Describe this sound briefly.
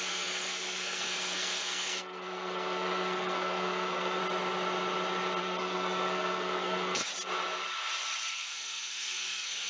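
Metal lathe running quietly.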